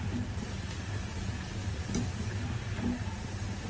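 Cornflour-coated sweet corn kernels sizzling steadily as they deep-fry in hot oil in a steel kadai, now golden brown and being lifted out with a slotted spoon. A single light click about two seconds in.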